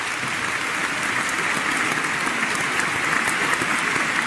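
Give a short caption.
Large theatre audience applauding, swelling slightly in loudness.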